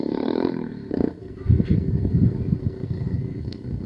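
Wind buffeting the microphone on an open grassy ridge: a low, irregular rumble that comes in gusts, strongest in the second half.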